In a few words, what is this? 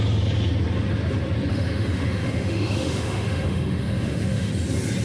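freight train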